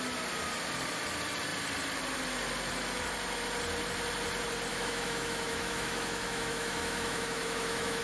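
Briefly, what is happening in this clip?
2006 Mercedes-Benz B-Class (W245) four-cylinder petrol engine just after a cold start, its throttle body and MAP sensor freshly cleaned.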